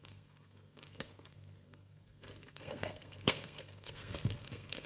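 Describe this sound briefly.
Black plastic courier mailer bag crinkling and tearing as it is cut open with scissors and pulled off a cardboard box, with many short irregular snips and rustles.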